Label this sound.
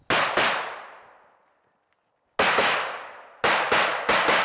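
rifle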